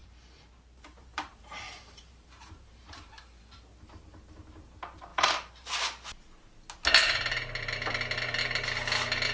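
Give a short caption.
Scattered clicks and taps of handling.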